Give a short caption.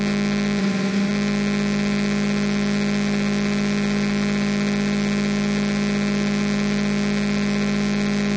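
A steady electrical hum made of several fixed tones, the loudest of them low-pitched, with no change in level.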